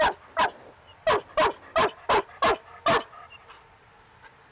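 A coon dog barking at a raccoon caged in a live trap: eight short, sharp barks in quick succession, stopping about three seconds in.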